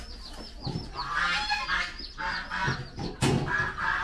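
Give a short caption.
Domestic poultry calling.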